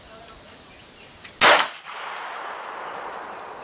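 A single semi-automatic pistol shot about one and a half seconds in, sharp and loud, followed by a lingering hiss and a few faint high clinks.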